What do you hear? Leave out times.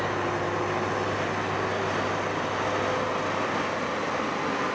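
ZSSK class 350 electric locomotive hauling a train of passenger coaches past, its whine gliding upward as it gathers speed over a steady hum.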